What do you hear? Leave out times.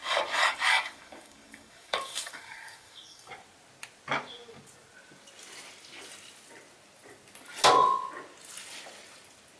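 Kitchen knife sawing through raw beef on a wooden cutting board, in bursts of rasping strokes with short pauses between, and a few sharp knocks of the blade on the board.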